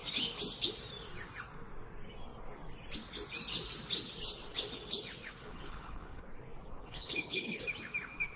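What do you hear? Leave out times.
Songbirds singing.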